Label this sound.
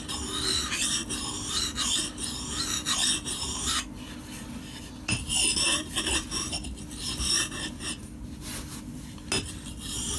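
whetstone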